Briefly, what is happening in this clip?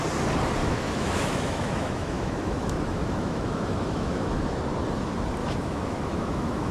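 Ocean surf washing onto a sandy beach in a steady, continuous rush, with wind blowing on the microphone.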